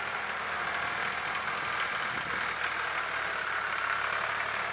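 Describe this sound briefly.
Diesel tractor engine running steadily under load in first gear while pulling a tine cultivator through the soil.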